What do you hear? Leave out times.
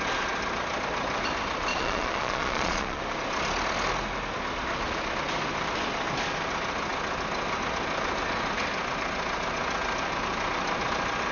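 Heavy diesel machinery, wheel loaders and a truck, running steadily.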